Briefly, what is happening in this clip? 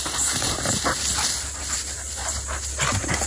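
Two Labrador retriever puppies play-fighting.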